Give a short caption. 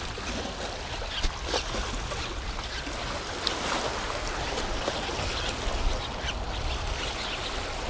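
Small waves lapping and splashing against the jetty rocks, with wind rumbling on the microphone.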